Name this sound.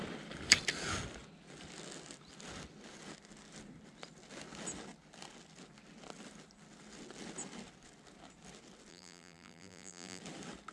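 fishing rod handling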